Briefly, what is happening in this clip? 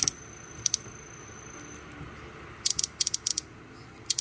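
Large brown cicadas (Cryptotympana atrata) in a clear box giving a series of short, sudden high bursts of clicking.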